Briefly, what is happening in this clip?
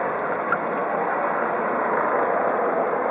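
Eurocopter EC 135 helicopter in flight overhead.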